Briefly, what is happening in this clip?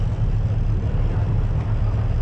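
Sportfishing boat's engine running steadily under way, with wind and water noise.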